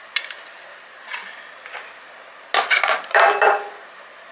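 A clear food-storage container and its lid handled and closed on a table: a few light taps, then a quick run of sharp clicks and knocks with a little ringing about three seconds in as the lid is pressed on.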